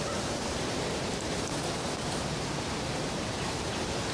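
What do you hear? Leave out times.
Steady, even outdoor hiss of woodland ambience.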